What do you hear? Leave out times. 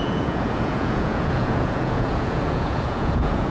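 Strong wind blowing steadily through the trees and carp streamers, with a few gusts buffeting the microphone as low rumbles.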